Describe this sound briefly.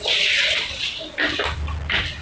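A few sharp knocks and sandal footsteps on wet concrete.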